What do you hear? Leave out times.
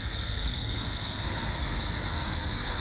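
A chorus of crickets and other insects chirring: a fast pulsing trill and a steady high-pitched tone that both run on without a break, over a steady low background hum.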